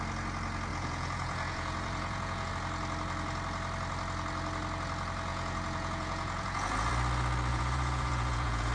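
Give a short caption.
Case 336 diesel engine of a 1977 Case 680E backhoe-loader running.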